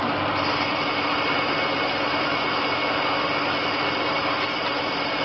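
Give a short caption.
CNC lathe running and turning a spinning workpiece under flood coolant: a steady machine hum with a few held tones over the hiss of the cutting and the coolant spray.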